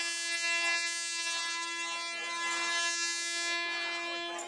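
A handheld air horn sounding one long, steady blast on a single held note, with voices from the crowd faintly beneath it.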